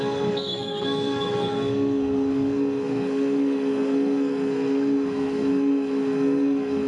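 DWC5100 CNC router cutting a plywood sheet: the spindle and dust collection run steadily, two held tones over a rushing noise. A higher whine above them drops away about two seconds in.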